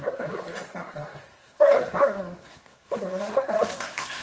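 Saarloos wolfdogs barking and whining as they wrestle in play, in three bouts of about a second each.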